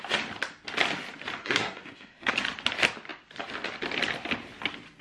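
Stiff brown paper parcel being slit with a utility knife and torn open, the paper crinkling and rustling in irregular bursts.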